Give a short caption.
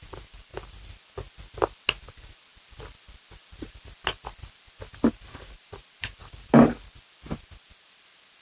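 A person eating crunchy fried snacks by hand, close to a clip-on microphone.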